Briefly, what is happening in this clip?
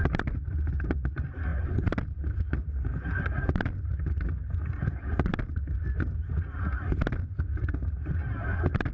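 Water rushing along the hull of a rowing eight, heard with heavy wind on a bow-mounted camera's microphone.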